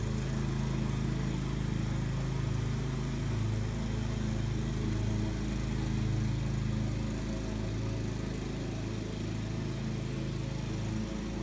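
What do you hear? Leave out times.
Petrol lawn mower engine running steadily, its pitch wavering slightly now and then.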